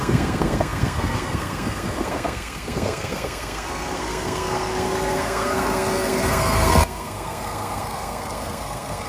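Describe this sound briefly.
Mercedes W124 E320's 3.2-litre straight-six engine running at idle, with a steady whine over the engine note.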